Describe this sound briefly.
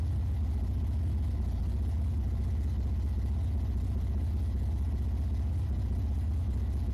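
V6 engine of a 1971 MGB idling cold just after start-up, heard loud from the cabin.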